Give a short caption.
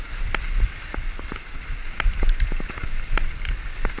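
Mountain bike riding fast over a rough dirt and gravel road: tyres crunching on the gravel and the bike rattling and knocking over bumps, with a low rumble of wind.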